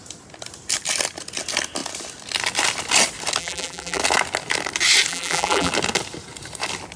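Plastic cello pack wrapper of Prizm baseball cards torn open and crinkled by hand as the cards are pulled out, crackling in quick bursts that start about half a second in, are loudest in the middle and die away near the end.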